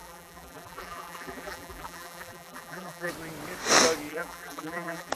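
A person sniffing once, sharply, through the nose about four seconds in, over a faint voice humming or murmuring during the second half.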